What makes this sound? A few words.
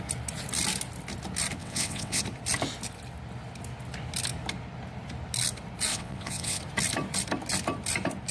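ratchet wrench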